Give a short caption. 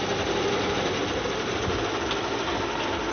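Commercial multi-needle embroidery machines stitching: a steady mechanical running sound with a few short ticks.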